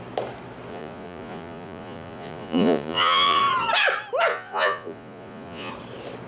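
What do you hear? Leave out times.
Close-up eating sounds: crunchy cereal being chewed and a metal spoon clicking and scraping in a plastic container. Short pitched voice-like sounds break in now and then.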